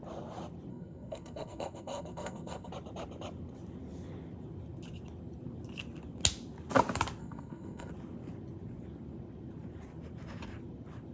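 Felt-tip marker rubbing across sketchbook paper in quick, scratchy colouring strokes for about the first three and a half seconds. About six and a half seconds in comes a sharp click, then a short, louder clatter just after.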